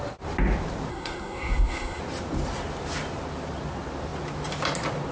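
A single dull thump about half a second in, then a few lighter knocks and small clicks, over a faint low hum.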